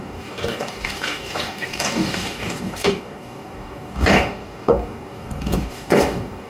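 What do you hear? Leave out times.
Kitchen knife cutting burdock root on a small wooden cutting board.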